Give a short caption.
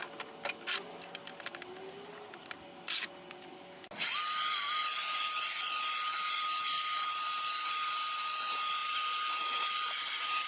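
Scattered clicks and metal knocks as a floor jack is worked to lower the car.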